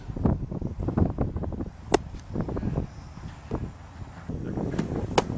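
Wind buffeting the microphone, broken by three sharp cracks, the loudest near the end.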